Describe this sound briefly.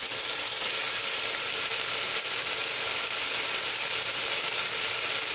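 Crumbled turkey Italian sausage sizzling steadily in hot olive oil in a Dutch oven as it begins to sear, with more raw pieces dropped in by hand.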